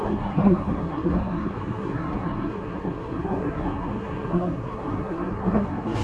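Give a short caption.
Nankai 1000 series electric train running, heard from inside the car.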